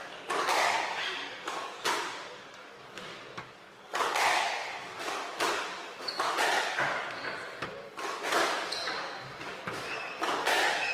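Squash rally: the ball struck by rackets and smacking off the court walls, roughly one sharp hit a second, each ringing briefly in the enclosed court, with short squeaks of shoes on the wooden floor between hits.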